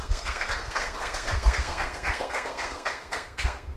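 Handheld microphone being handled and passed between speakers: low thumps and rubbing on the mic body, with faint scattered taps.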